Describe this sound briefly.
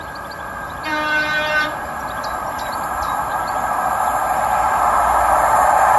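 InterCity 125 HST (Class 43 power car) approaching.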